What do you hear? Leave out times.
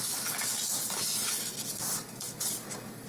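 Scored designer paper being folded and creased by hand along its score lines: irregular crinkling and rustling as fingers rub the folds flat, with a couple of soft knocks.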